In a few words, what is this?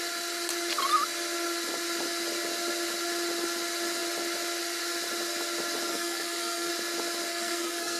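motor hum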